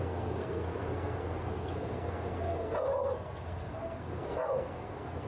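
A dog barks twice, about a second and a half apart, over a steady low hum.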